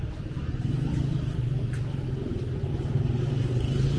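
Street traffic: a steady low engine drone from passing vehicles, swelling a little near the end, with one faint click about two seconds in.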